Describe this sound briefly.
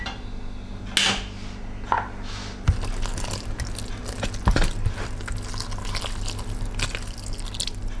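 A fork scraping and clinking in a plastic bowl as flour dough is stirred, with scattered knocks of kitchenware, over a low steady hum.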